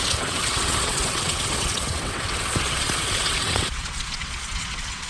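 Trumpet chanterelles and hedgehog mushrooms sizzling in butter in a pan over a campfire, a steady crackling hiss. About three and a half seconds in it drops off abruptly to a quieter hiss with faint ticks.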